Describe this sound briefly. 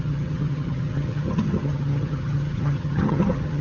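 Steady low hum of an idling boat engine.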